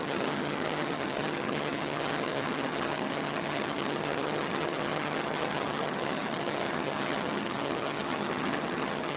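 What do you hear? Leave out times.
Steady rush of falling water from a waterfall, an even unbroken noise.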